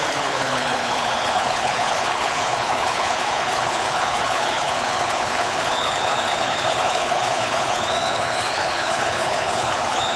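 Basketball arena crowd cheering steadily, with a few high whistles cutting through in the second half.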